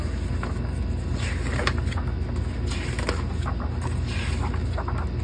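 Rustling and soft flaps of a paper rulebook's pages being turned and handled, a few times, over a steady low hum.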